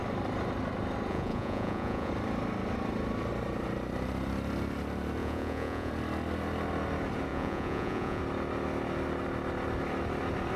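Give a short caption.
ATV engine running while riding.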